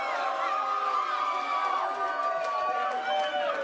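Crowd of guests cheering, with long drawn-out whoops held for about three and a half seconds and slowly falling in pitch.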